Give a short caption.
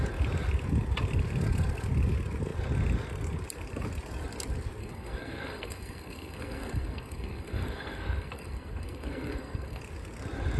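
Riding a bicycle on asphalt.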